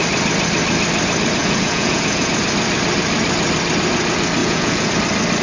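2003 Hyundai Elantra 2.0-litre four-cylinder engine idling steadily with a miss: cylinder 3 is misfiring, caused by a leaking intake manifold gasket.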